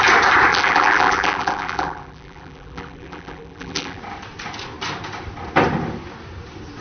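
Audience applause dying away over the first two seconds. After it comes a quiet room with a few scattered knocks and clicks.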